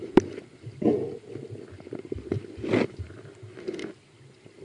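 Muffled underwater noise heard through a camera's waterproof housing: irregular rumbling bursts with scattered small knocks. There is a sharp click under half a second in, and the loudest rumble comes about two and a half seconds in.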